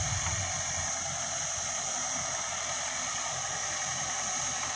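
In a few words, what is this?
backhoe loader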